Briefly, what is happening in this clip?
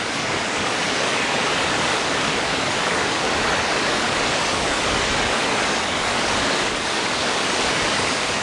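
Storm-driven lake waves breaking and rolling onto the shore in a gale, a steady dense rush of surf with strong wind gusting across the microphone.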